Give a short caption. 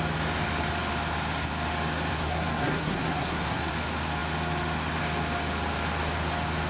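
Truck-mounted concrete pump's diesel engine running steadily with a low drone while the hydraulic boom folds up for transport.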